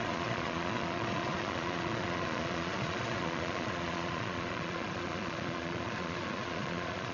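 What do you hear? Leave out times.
Combine harvester running steadily while cutting and threshing rapeseed: a constant machine drone with a steady hum, fading slightly as it works away down the field.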